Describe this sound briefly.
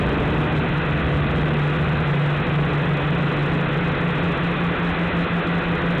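Micro quadcopter's electric motors and propellers buzzing loudly, heard from the craft itself.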